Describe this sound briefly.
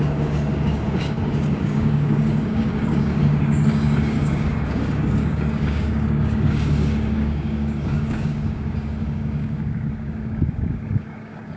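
Passenger train coaches rolling past at close range: wheels clattering over the rail joints, with a steady low hum under the rolling noise.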